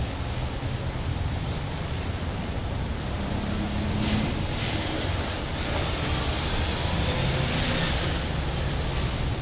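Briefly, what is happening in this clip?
Honda S660 with the top off, driven at highway speed.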